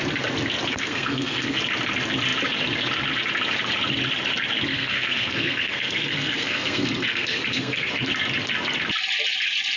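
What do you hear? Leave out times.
Hot oil sizzling and crackling in a wok as a breaded slab of crab meat deep-fries.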